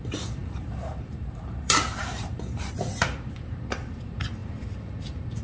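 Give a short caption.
Hands folding and shaping bread dough on a floured silicone pastry mat: faint rubbing and handling sounds, with a few short taps.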